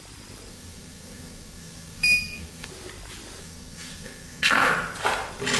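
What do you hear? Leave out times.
Small chrome plumbing fittings clinking and rattling as they are rummaged through by hand on a wooden shelf.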